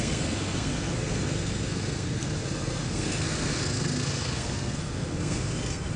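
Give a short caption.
Motor scooter riding through city traffic: its small engine running steadily under wind and road noise, with other motorcycles and traffic around.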